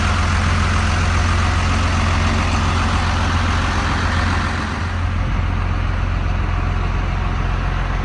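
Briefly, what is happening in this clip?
Cummins 5.9 L diesel truck engine idling steadily.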